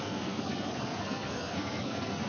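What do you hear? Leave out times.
Steady, unbroken machine noise of a running central-drum printing press and its drying system in the press hall.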